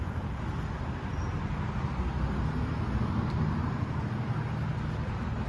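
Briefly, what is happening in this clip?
City street traffic: vehicle engines running and passing in a steady low hum.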